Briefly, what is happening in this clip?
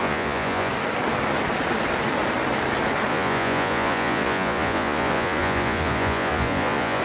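Heavy rain falling steadily on the rooftop and the surrounding roofs.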